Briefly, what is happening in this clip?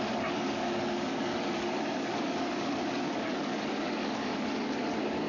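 Heavy tractor engine running steadily under load while pulling a spiked-wheel root-clearing implement through the soil. The sound shifts abruptly several times.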